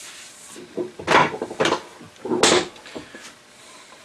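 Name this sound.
wooden board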